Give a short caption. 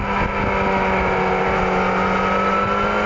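BMW S1000RR inline-four engine at track speed, its pitch sliding down.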